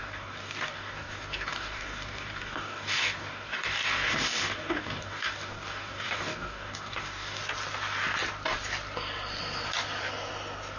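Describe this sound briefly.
Plastic release film on a diamond painting canvas crinkling and rustling in irregular bursts as it is peeled back by hand, with scattered small clicks and taps from handling.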